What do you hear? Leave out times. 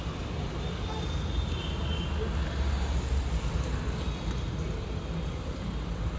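Steady road-traffic rumble.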